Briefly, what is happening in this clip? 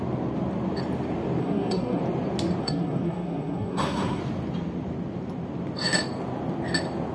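Fingers picking rice out of a porcelain bowl: a few faint taps and a brief rustle.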